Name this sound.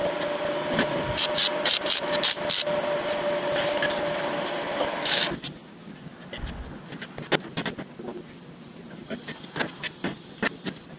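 angle grinder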